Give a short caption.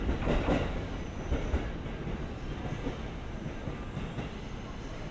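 E257 series electric train running past close to the platform, its wheels clacking over the rail joints in rapid clusters of clicks. A faint whine sits underneath.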